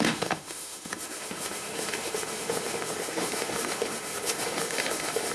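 Hand-cranked Pro Chef Quattro food processor being turned steadily, its Rotomax gearing and whipping paddle making a fine, even rattle as they whip cream. A few sharp knocks come just before the steady cranking begins.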